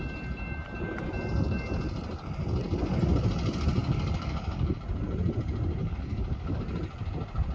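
Diesel locomotives of an approaching CSX freight train, a GE AC4400CW leading, rumbling and growing louder about two and a half seconds in.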